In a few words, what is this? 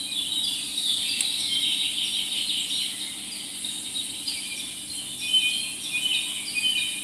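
wildlife chirping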